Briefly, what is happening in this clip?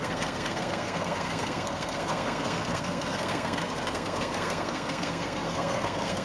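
A heavy machine engine running steadily with a low, even hum and a few sharp clicks and knocks over it.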